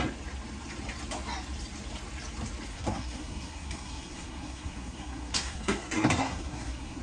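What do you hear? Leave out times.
Saucepan of black beans boiling on the stove, a steady bubbling hiss, with a few short clinks and knocks of kitchen utensils.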